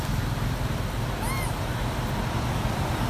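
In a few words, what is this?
road traffic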